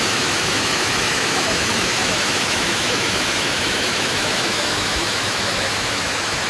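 Water pouring over a low dam spillway into the creek below: a steady, even rush of falling water.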